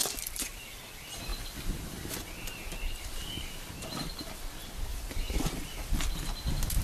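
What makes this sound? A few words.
twigs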